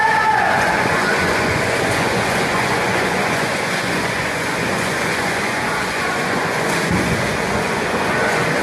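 Swimmers splashing their way down an indoor pool: a steady wash of churning water. Near the start, a short high-pitched call rises and falls over it.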